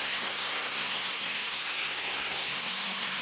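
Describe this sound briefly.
KATO N-gauge model train running along the track: a steady, high-pitched whirring hiss of the wheels and motor.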